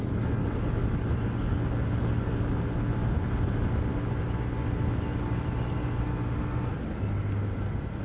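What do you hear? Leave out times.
Honda motorcycle engine running steadily at highway cruising speed, with wind rushing over the microphone.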